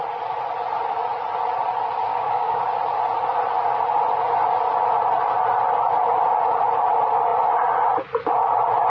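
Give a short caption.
Police radio static from an old recording of radio traffic: a steady hiss in a narrow middle band.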